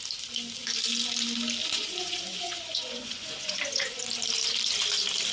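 Hot oil in a kadhai sizzling and crackling as veg manchurian balls are slid in for a second fry. The sizzle swells about a second in and again near the end as more balls go in, with small clicks of the balls and the ladle against the pan.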